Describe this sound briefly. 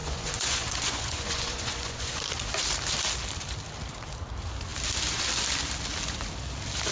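Dry brush and twigs rustling and snapping in irregular crackles as someone pushes through a thicket.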